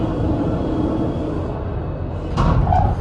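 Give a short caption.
Subway train rumbling through the station: a steady low rumble and hum.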